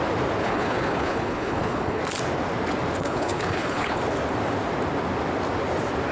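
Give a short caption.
Steady rushing of a river's current.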